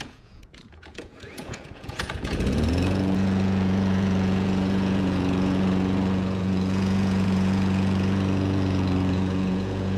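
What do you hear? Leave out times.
Scraping and crackling of hands pulling weeds among loose river rocks.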